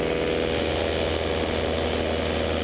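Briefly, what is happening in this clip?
Paramotor's small two-stroke engine running steadily in flight.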